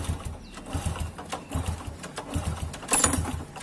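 Honda EX5 Dream's single-cylinder four-stroke engine being kicked over without firing, a group of low thuds a little under every second: it will not catch because there is no fuel reaching it.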